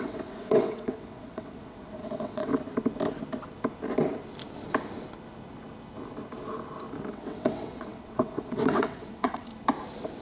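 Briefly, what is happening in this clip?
Irregular small clicks and taps of a screwdriver and fingers working a rubber grommet into a drilled hole in a plastic motorcycle saddlebag, with wiring knocking against the plastic.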